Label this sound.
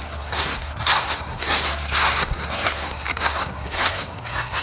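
footsteps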